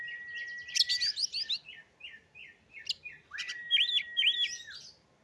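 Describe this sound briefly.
Oriental magpie-robin singing.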